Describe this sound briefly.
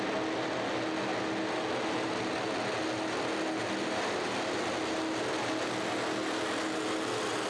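Pro Stock Mini pulling truck (Chevy S-10) running flat out on open hood-stack exhausts while it drags the pulling sled, a loud steady engine note throughout.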